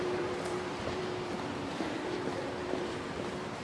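Steady outdoor street ambience: an even rush of background noise with a faint steady hum underneath.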